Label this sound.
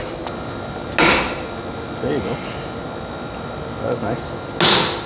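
engine housing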